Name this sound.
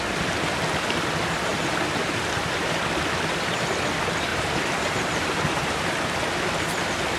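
stream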